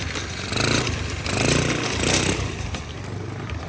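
Small kids' minibike engine running as the bike rides off across dirt, its note swelling and dropping twice with the throttle.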